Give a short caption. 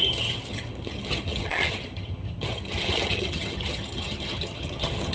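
Plastic packaging crinkling and rustling as it is handled.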